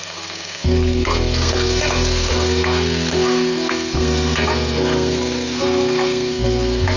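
Chopped tomato and onion frying in hot oil in a steel kadai, sizzling steadily, while a metal spoon stirs and scrapes the pan with irregular clicks and taps.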